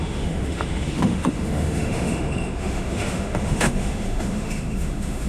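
Tata Vista's driver door being worked as someone gets into the seat: two quick latch clicks about a second in, then a louder knock about three and a half seconds in as it shuts, over steady outdoor background noise.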